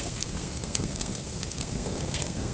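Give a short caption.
Fireplace fire burning: a steady low rumble of flames with scattered crackles and pops.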